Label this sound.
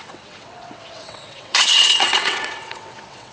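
disc golf basket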